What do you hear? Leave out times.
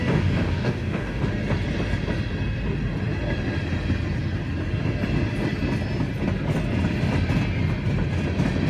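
Freight train cars (covered hoppers and gondolas) rolling past at close range: a steady rumble of steel wheels on rail with repeated clicks as the wheels cross rail joints.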